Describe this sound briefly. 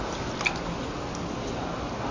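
Kitchen knife tapping and scraping on a plastic cutting board as eel is filleted.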